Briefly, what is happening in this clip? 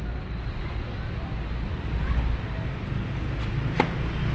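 Low steady outdoor rumble.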